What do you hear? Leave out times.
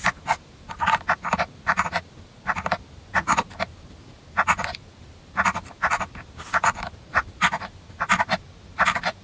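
Keys of an ASUS ROG Falchion 65% wireless mechanical keyboard clicking as they are pressed singly at an irregular pace.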